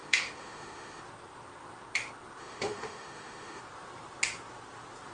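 Sharp, separate snips and clicks of small hand tools such as side cutters, working a small part over a wooden bench, five or so spaced a second or two apart. Near the end comes a louder double knock as a tool is set down on the bench.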